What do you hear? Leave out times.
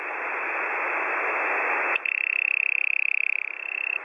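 Shortwave radio signal received in upper-sideband mode on an online software-defined receiver.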